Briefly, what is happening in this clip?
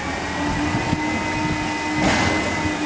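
Natural-gas garbage truck's engine revving up and falling back again and again, its pitch rising and dropping in long sweeps, with a few short, sharp sounds in between.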